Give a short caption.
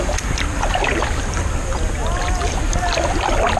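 Double-bladed kayak paddle strokes dipping into calm water, with irregular drips and small splashes off the blades.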